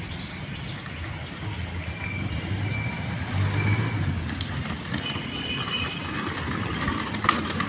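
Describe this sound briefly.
Street traffic noise: a steady low rumble of passing vehicles.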